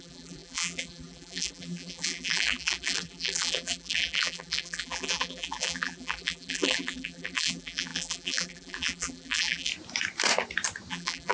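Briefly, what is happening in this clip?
Clear plastic packaging crinkling and crackling as pens are handled and unwrapped, with scattered small clicks and taps.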